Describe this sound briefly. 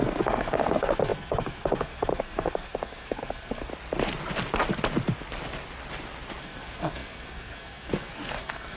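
Horses galloping on a dirt trail.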